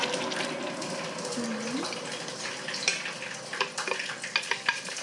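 Blended wet spice paste sizzling as it is poured into hot cooking oil in a steel pot: a steady hiss that thins out, with sharp crackles and pops from about halfway in.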